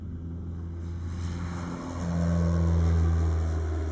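MC30E Luciole's two-blade propeller, driven by a 26 hp electric motor, giving a low steady hum as the plane takes off and climbs past. The hum grows to its loudest about three seconds in, then starts to fade.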